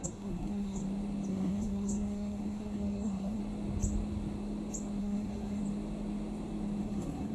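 Short, sharp, high chip notes from a small bird, about a dozen at irregular intervals, over a steady low hum.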